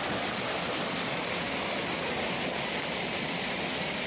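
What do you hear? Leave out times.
Mountain stream cascading over rocks into a pool.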